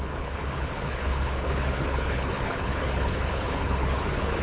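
Small soldering torch burning steadily: a constant hissing flame with a low rumble, held on a quad-helix solder joint while solder is melted in to build up the joint.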